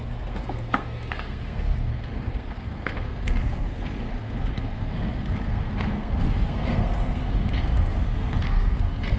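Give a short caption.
Wind rumbling on the microphone and tyre noise from a bicycle riding over rough asphalt, with scattered sharp clicks and rattles from the bike.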